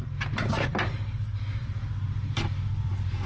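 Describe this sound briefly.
Sharp clicks and knocks of a red battery cable and its lug being handled and fitted onto a marine battery's terminal.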